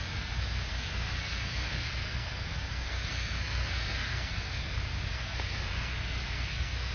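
Steady city street noise: road traffic with tyre hiss over a low rumble, swelling a little in the middle as a vehicle passes.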